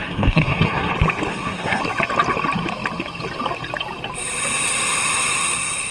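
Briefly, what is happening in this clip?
Scuba diver breathing through a regulator underwater.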